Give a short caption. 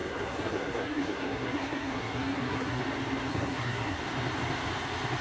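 Passenger train hauled by a class 182 (Siemens Taurus) electric locomotive passing.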